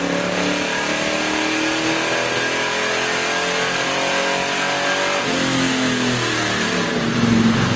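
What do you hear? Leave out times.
Car engines run on a chassis dynamometer: the first falls in pitch as it coasts down off the rollers.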